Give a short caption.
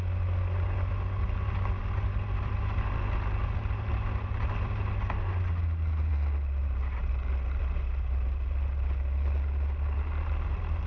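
Briggs & Stratton LO206 single-cylinder four-stroke kart engine running hard at racing speed, heard onboard.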